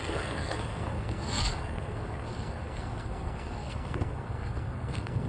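Footsteps and rustling on a dry dirt and leaf-litter path, heard through a body-worn action camera's microphone with a steady low rumble from wind and handling. A few short scuffs or knocks stand out, the loudest about a second in.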